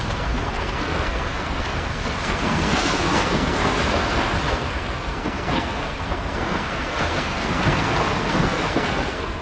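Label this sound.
waves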